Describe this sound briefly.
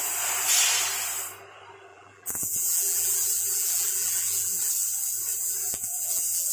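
Arc welding on steel frame parts.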